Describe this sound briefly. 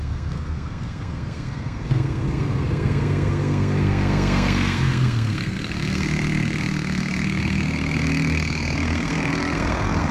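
A motor vehicle engine running steadily.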